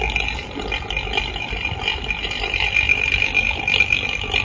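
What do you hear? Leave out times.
24-volt DC motor, run on 12 volts DC, driving a homemade three-gear spur train (driver, idler and driven gear) at a 3:1 reduction: a steady whine from the motor and meshing gears.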